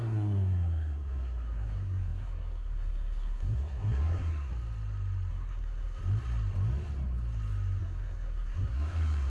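Niva 4x4 engine being revved again and again, the revs rising and falling in four surges over a steady low running note.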